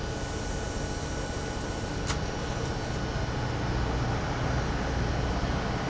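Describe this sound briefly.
Steady low hiss and faint hum of room and microphone noise.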